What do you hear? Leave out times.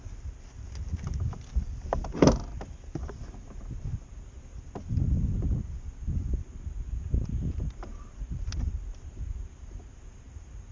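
Irregular low thumps and knocks of gear being handled against a plastic fishing kayak.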